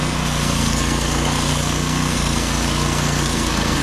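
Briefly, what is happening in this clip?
Engine of an EZ Boardwalk 40 portable bandsaw mill running steadily under load as its band blade saws through a large white oak log.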